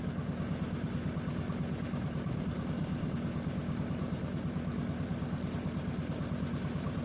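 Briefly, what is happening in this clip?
An engine idling steadily, a low, even throb that holds without revving.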